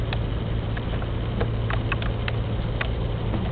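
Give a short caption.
Steady low hum and hiss of an outdoor nest-camera microphone, with scattered light taps and clicks.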